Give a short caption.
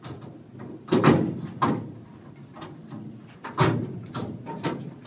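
A steel locking bar knocking and scraping against the sheet-steel frame of a filing cabinet as it is fitted into its channel, in a series of irregular metal clanks.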